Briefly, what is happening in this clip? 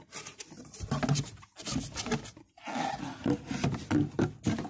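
Irregular knocks, taps and rustles of gloved hands handling a plastic hair dryer and its cardboard box. The dryer is not running.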